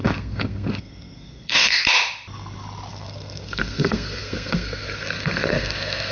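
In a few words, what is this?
fries and soda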